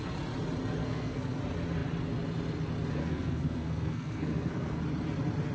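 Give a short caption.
Diesel engine of a MAN TGS 32.360 concrete mixer truck running steadily, heard up close.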